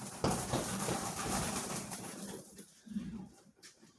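A leg strike thudding into a heavy bag, followed by a second hit about half a second in. The bag's hanging chain rattles and rings as it swings, then fades out after about two and a half seconds.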